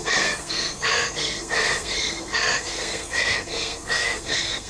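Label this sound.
breathing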